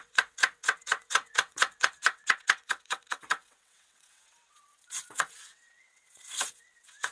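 Kitchen knife chopping an onion on a wooden cutting board: fast, even cuts about five a second that stop about three and a half seconds in, followed by a few separate cuts.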